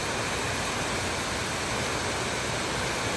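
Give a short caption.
Waterfall on granite rock: a steady rush of water pouring down the rock face.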